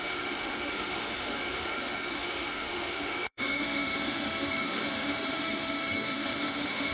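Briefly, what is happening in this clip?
KitchenAid Classic Plus stand mixer running at medium-high speed, its wire whisk beating egg yolks and sugar in a stainless steel bowl. A steady motor whine with the whisk rattling, growing louder in a few steps, with several sudden short breaks.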